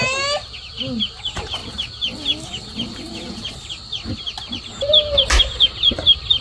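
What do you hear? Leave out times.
Hand hoe chopping into wet clay soil.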